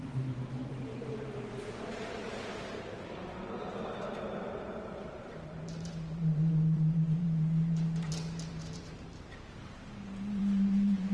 sonic sofa feedback, Muggenhof/Nürnberg
feedback sounds from the electrified sonic sofa installation
Nuremberg, Germany, 12 April, ~21:00